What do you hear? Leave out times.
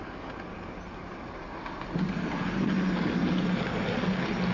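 Hornby OO gauge H Class model steam locomotive running with a rake of three coaches: a steady motor hum with rattling wheels and a few clicks over the track, getting louder as the train comes closer.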